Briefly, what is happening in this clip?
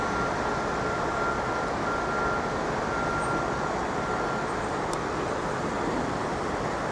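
Steady city street traffic noise: a continuous rumble of cars and trucks.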